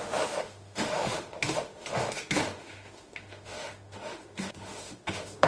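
A spatula stirring and scraping crumbly crushed biscuits mixed with cocoa mass in a bowl, in a series of irregular gritty strokes, about two a second.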